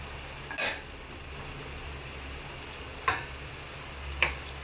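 A sharp knock about a second in, then two lighter taps of a wooden spatula against a frying pan near the end as stirring begins.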